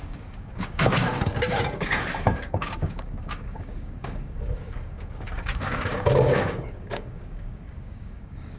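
A vehicle engine running with a steady low rumble, with scattered clicks and knocks and two louder surges of rattling noise.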